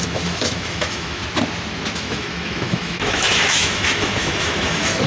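Handling noise from a plastic concealed-cistern kit being unpacked: scattered light clicks and taps of plastic parts, with a brief louder scraping rustle a little before four seconds in.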